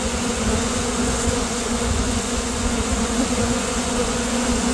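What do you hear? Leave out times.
A swarm of honey bees buzzing in a steady, unbroken hum as they cluster on and fly around a hive box.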